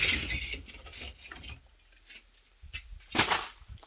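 Split firewood being pulled from a stacked woodpile: wood scraping and rustling against wood, then one sharp wooden knock near the end.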